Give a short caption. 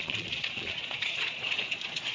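Hailstorm: rain and hail falling steadily, an even hiss full of many small sharp ticks as hailstones strike the road and surroundings.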